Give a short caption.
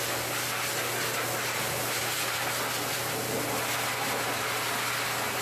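Hose-type dog grooming dryer running steadily, air rushing from its nozzle into the dog's coat over a steady motor hum. The rush of air swells and fades as the nozzle moves through the fur.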